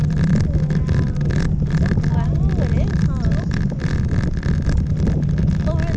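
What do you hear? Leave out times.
Wind buffeting the camera's microphone high up under a parasail, a steady low rumble throughout, with faint voices now and then.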